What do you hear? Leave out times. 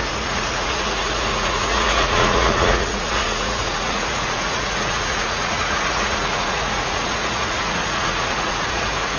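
Sawmill band saw running and cutting a log as it is fed past the blade, a steady motor hum under the hiss of the cut.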